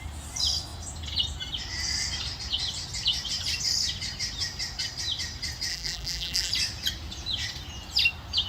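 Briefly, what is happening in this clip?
Helmeted guinea fowl keets peeping.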